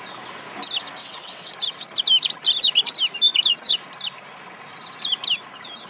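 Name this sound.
white-eye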